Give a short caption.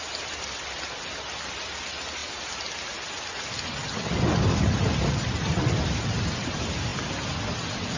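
Steady rain hiss with thunder.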